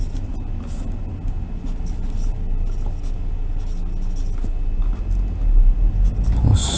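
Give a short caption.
Pencil scratching on notepad paper in short strokes as equations are written, over a steady low hum.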